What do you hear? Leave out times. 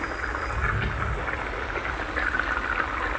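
Beef stew bubbling at a simmer in a wok.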